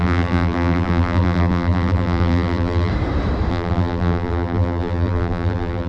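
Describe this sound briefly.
Norfolk Southern freight train's autorack cars rolling past on the rails: a loud, steady rumble and rattle of wheels.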